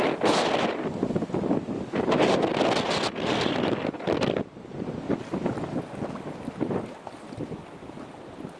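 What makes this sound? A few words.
wind noise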